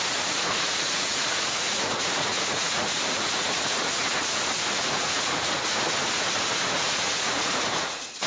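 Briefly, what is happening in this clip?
Large building fire burning close by, a dense continuous crackling and popping.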